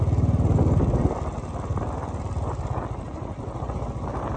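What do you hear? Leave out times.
Motorcycle engine running while the bike rides along a road, a steady low rumble that swells louder a few times.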